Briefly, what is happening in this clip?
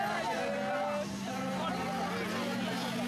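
Several autocross race cars' engines revving up and down as they race on a dirt track, their pitch rising and falling. Voices are mixed in with the engines.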